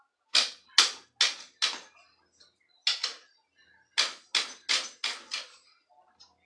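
Steel wrench turning the headset nut on a bicycle's steering tube to free the fork: about a dozen sharp metallic clicks and scrapes in three short runs, two to three a second.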